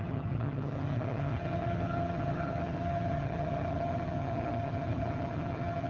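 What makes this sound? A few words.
machine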